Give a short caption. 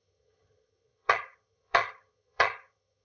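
Kitchen knife slicing a soft avocado into wedges, the blade knocking on a wooden cutting board at each cut.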